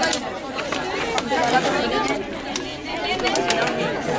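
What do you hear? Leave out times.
Several people talking at once in a crowd, with a few sharp clicks scattered through.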